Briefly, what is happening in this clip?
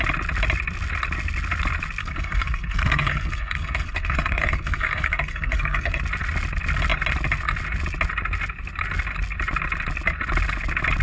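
Steady rumble and rushing noise of a moving bicycle: wind buffeting the microphone of a camera mounted on the bike, and tyres rolling over a grass and dirt track.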